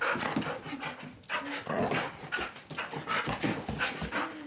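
A dog vocalizing excitedly: a rapid run of short yips and barks, several a second, some sliding up and down in pitch.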